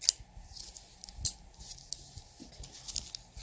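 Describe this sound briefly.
A small shiny black pin bag crinkling and tearing as fingers pick it open: a string of short, uneven crackles.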